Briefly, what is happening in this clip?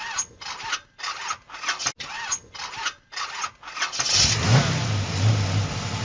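Car engine start.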